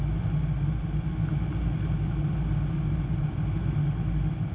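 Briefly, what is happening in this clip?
Piper PA-25-235 Pawnee's six-cylinder Lycoming O-540 engine and propeller running steadily in flight, a continuous loud drone heard from inside the cockpit.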